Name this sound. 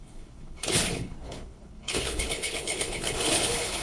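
sewing machine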